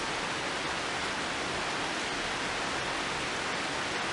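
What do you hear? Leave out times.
Heavy rain falling steadily, a dense even hiss.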